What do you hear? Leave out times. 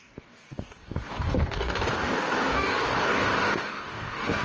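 A Craftsman push mower's small four-stroke engine running after a cold-weather restart. Its speed rises and falls.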